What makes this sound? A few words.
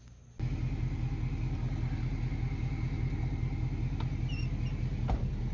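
truck engine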